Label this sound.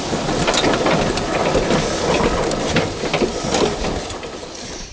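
riding mower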